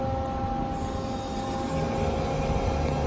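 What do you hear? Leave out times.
Ocean Terminator DCM-20/30 dual-mitering bandsaw running: a steady machine hum with a constant whine.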